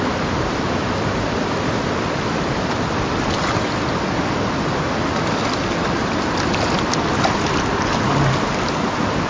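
River water flowing steadily over rocks in a shallow riffle, with a few faint clicks about two thirds of the way through.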